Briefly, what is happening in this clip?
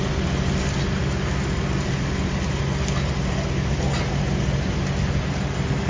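Steady low hum of a vehicle engine running on the street.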